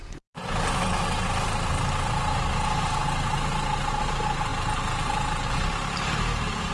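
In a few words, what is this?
vehicle engine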